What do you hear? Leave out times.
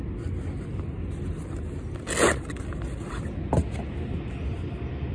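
Steady low outdoor rumble like distant traffic, under the handling of a goalkeeper glove and its storage bag.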